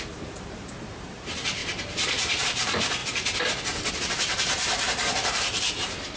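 Paintbrush scrubbing stiff, barely thinned oil paint onto canvas in a quick run of short, scratchy hatching strokes, starting about a second in.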